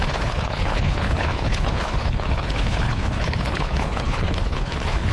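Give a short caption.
Wind buffeting the camera microphone: a loud, steady, rumbling roar, heaviest in the low end, with a crackly hiss over it.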